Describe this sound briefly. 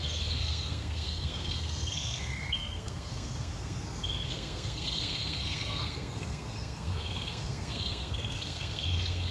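Outdoor woodland ambience: many short bird chirps and calls, on and off throughout, over a steady low rumble.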